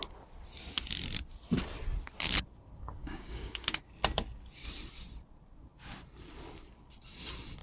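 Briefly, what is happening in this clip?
Ratchet torque wrench set to 10 Nm clicking as crankcase bolts are tightened, with scattered handling rustles and sharp clicks.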